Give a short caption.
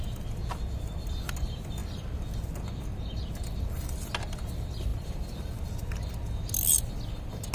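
Metal hand tools, a wrench and socket extension, clinking and clicking against engine parts in scattered strikes.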